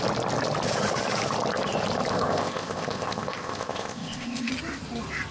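Fish curry boiling hard in a metal kadai over a wood fire, a dense bubbling that fades about three and a half seconds in as the pan is taken off the heat.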